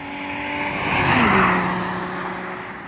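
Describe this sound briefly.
Audi A4 V6 with its catalytic converter removed driving past at a steady speed.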